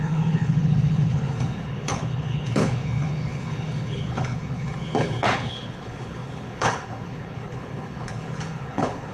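Hard plastic spice jars and their plastic rack clicking and knocking as the jars are set into the rack and the rack is moved on a table: about six sharp clicks, the loudest near two and a half, five and six and a half seconds in. A low steady hum runs underneath.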